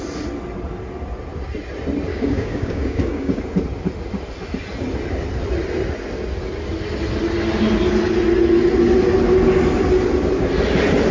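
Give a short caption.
An RER D double-deck Z2N electric train pulls out, its traction motors whining and rising in pitch as it gathers speed.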